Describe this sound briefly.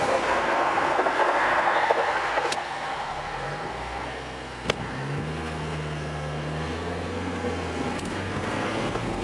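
Mazda MX-5's four-cylinder engine driving on a country road, rising and falling in pitch as it accelerates, over wind and road rush with the roof down.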